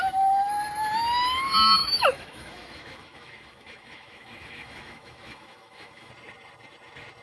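A single drawn-out high cry that rises slowly in pitch for about two seconds and then cuts off sharply, followed by faint low hiss.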